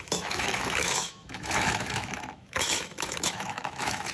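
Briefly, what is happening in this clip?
Kitchen preparation sounds.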